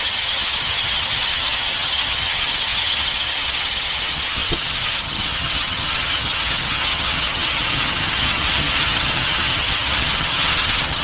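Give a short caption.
Chicken and vegetables sizzling steadily in a pan over a wood fire.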